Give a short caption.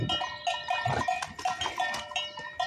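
Neck bells on Simmental cattle, big kelek bells and small zil bells, clanking and jingling without a break as the animals move.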